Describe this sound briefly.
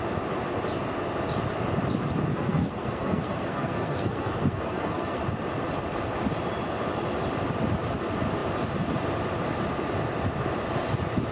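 Distant diesel train running steadily.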